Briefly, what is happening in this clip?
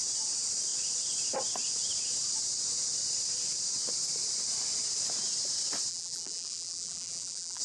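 Steady high-pitched drone of an insect chorus, with a few faint sharp clicks.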